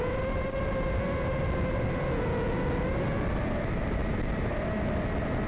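Four brushless motors of a 5-inch FPV quadcopter (2206 size, 2522kV) whining at cruise throttle. The pitch comes back up from a brief dip at the start, then holds fairly steady with slight wavering, rising a little after the middle.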